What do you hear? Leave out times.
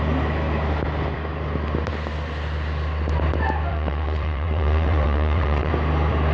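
Passenger train rolling slowly into a station, heard from an open coach door: a steady low hum and running noise.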